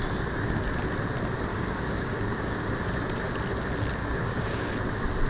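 Pieces of liver sizzling as they fry in oil in a nonstick wok, a steady sizzle, with a few light knocks about five seconds in.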